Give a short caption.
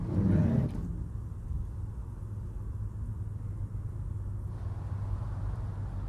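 A steady low rumble.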